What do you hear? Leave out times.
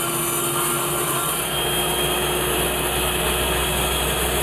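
Table saw running steadily while ripping sheets of plywood and laminated particle board.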